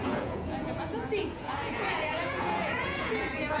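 Several people talking at once around a table, overlapping conversation, with a laugh near the end.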